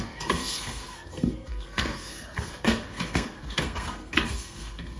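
Rice and curry being mixed by hand on steel platters: irregular soft clicks and scrapes of fingers and food against the metal, several a second.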